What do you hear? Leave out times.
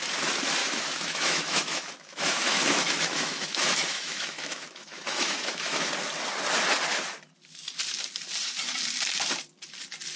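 Tissue paper crinkling and rustling as it is pulled out of a box and handled, in several bouts with brief pauses.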